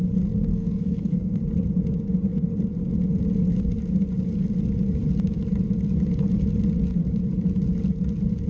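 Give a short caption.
A vehicle's engine running at a steady, even speed under way, with low road and wind rumble beneath it.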